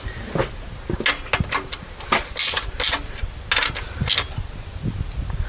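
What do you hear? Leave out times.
Spanner and nuts clinking on metal engine parts as the nuts are put back on and tightened down on an EGR blanking plate.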